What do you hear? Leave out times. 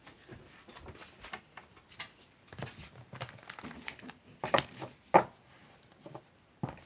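A deck of oracle cards being gathered off a cloth and shuffled by hand: soft rustling and quick card-on-card clicks.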